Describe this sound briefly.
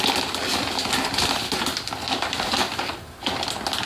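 Plastic bag of brown sugar crinkling and rustling as the sugar is scooped out of it into a measuring cup.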